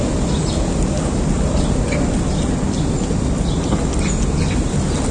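Black cat and kitten chewing and smacking wet cat food, with soft irregular clicks over a steady low background rumble.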